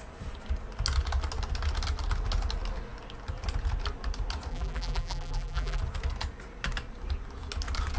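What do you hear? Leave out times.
Typing on a computer keyboard: runs of rapid keystrokes broken by short pauses.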